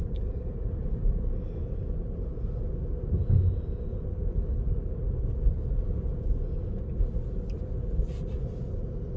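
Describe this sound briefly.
Steady road and tyre rumble inside a moving Tesla's cabin, with a few heavier low swells from bumps or turns.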